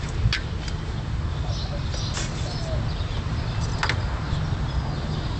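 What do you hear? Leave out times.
Scattered light clicks and knocks from hands and tools working on parts in a car's engine bay, with a few sharper clicks, over a steady low rumble.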